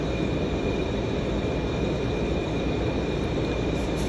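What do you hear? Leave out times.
Steady, faint background hum and hiss with a thin, high, steady tone running through it.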